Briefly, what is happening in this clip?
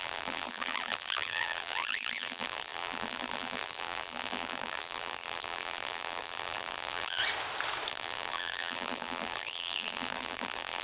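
Radio-controlled buggy driving on a dirt track: its motor whines and its tyres scrabble on the dirt in bursts of throttle.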